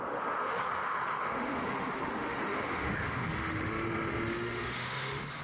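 Mazda RX-7 FC's naturally aspirated 13B twin-rotor Wankel engine under load as the car passes close, loudest about half a second in. It then accelerates away with its pitch rising.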